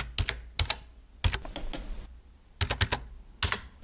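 Typing on a computer keyboard: quick, irregular keystroke clicks in two runs, with a brief pause a little after two seconds in.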